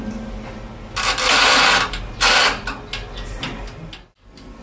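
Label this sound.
toaster oven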